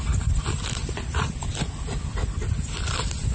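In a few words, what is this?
dog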